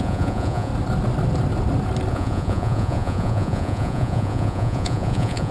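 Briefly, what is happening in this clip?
Small boat's motor idling steadily as the boat creeps along a crab trotline.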